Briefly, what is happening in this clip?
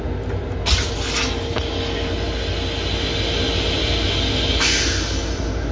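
Train toilet in an MTA M7 rail car restroom.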